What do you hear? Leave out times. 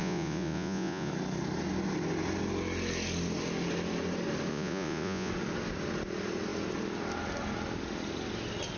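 Steady rushing noise of riding a bicycle along a wet street: wind buffeting the microphone over the hum of tyres on the road, loudest in the low end.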